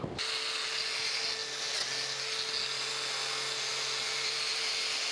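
An angle grinder with a wire wheel starts about half a second in and scrubs rust off a rusted shaft. It makes a steady hiss over an even motor tone.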